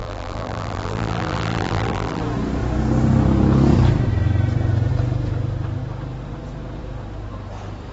Rue de La Jonquiere, Paris - Le Voltigeur Cafe
Sitting outside the cafe, DR40 resting on an ash tray, with the on-board mics capturing the bustle of people passing.